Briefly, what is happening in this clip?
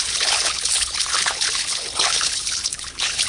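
Hands scrubbing and splashing in shallow, flowing stream water, washing off mud, with the water trickling steadily. The splashes come irregularly, in quick clusters.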